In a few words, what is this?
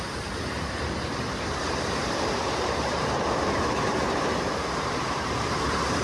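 ocean waves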